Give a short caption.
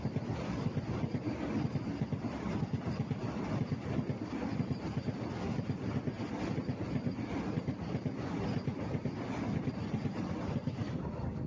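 Indian Railways passenger train passing at speed close by: a loud, continuous rush with dense clattering of the coach wheels over the rails.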